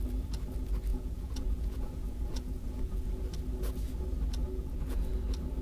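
Clock ticking about once a second over a low, steady hum.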